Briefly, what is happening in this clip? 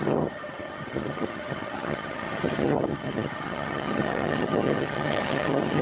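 Bombardier TRAXX class 186 electric locomotive approaching and passing close by, its wheels rumbling and clattering on the rails under a steady whine from its traction equipment, growing louder throughout.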